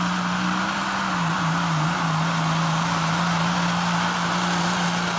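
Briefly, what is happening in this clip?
Semi-truck diesel engine run flat out while pulling a sled, with a high, steady turbo whistle over the engine note.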